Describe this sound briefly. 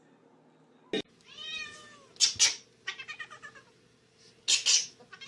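Cats meowing.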